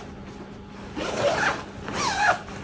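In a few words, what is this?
zipper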